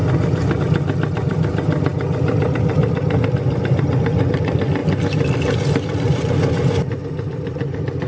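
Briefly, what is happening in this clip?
Electric meat grinder running with a steady motor hum and a rough grinding noise as hard crunchy cookies are forced through its plate.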